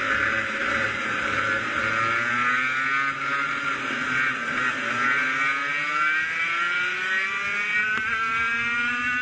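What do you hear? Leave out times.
100cc two-stroke racing kart engine at high revs.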